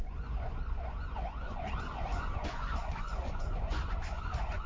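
Police car siren wailing in quick up-and-down sweeps, about twice a second, over a heavy low rumble.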